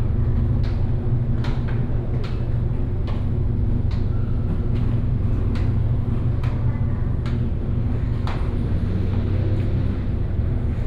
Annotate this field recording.
From the station platform, To the station hall, Go outside the station, Footsteps